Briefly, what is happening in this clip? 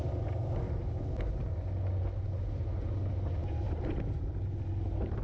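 Small boat's engine running at speed, a steady low drone with wind buffeting and the hull slapping through chop.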